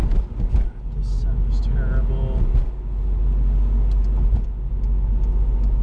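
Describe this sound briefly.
Cabin of a 2004 Seat Ibiza 1.8 20-valve turbo on the move.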